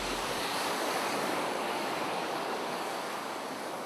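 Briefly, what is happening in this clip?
Ocean surf.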